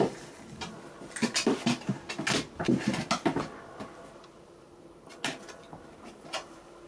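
A puppy's paws tapping and scraping on the floor of an empty plastic storage tub as it moves about in it: a run of short, irregular knocks, with a few scattered taps after.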